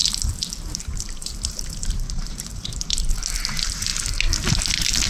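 Water from a garden hose splashing and dripping as it runs over a child's head and hair onto concrete, in irregular patters that grow busier about five seconds in.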